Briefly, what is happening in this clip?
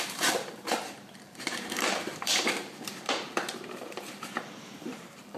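Brown paper gift wrapping crinkling and rustling in a toddler's hands, in a string of short bursts as he fumbles at it without tearing it open.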